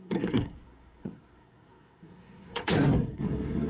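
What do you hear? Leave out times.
A couple of thumps as a plastic cooler is set down in a pickup truck bed.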